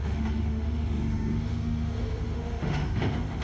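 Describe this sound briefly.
Sany SY215C excavator's diesel engine and hydraulics running steadily under load, with frequent clanks and rattles as the bucket scrapes soil and stones on a slope.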